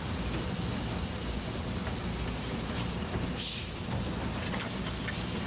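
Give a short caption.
Automated supercapacitor cell-assembly machine running.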